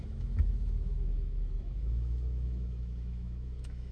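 Low, steady rumble of a car heard from inside its cabin; its engine note shifts about halfway through. A short click comes under a second in and another near the end.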